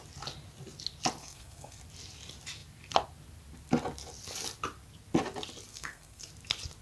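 Homemade slime being pressed and folded by hand, making faint, irregular wet clicks and crackles.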